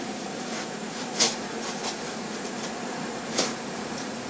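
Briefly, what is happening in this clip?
A cardboard shipping box being cut open.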